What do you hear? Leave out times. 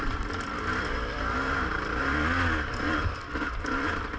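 Off-road motorcycle engine revving up and down, heard close from the rider's own bike, with the clatter and knocks of the bike riding over a rough, stony track.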